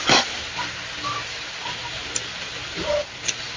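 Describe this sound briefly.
Scattered light clicks and taps as hands handle napa cabbage leaves and spring onions on a plastic cutting board.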